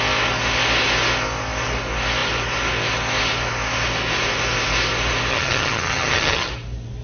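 Loud, continuous power-tool noise from construction work in the neighbouring townhouse, heard through the walls; it cuts off near the end.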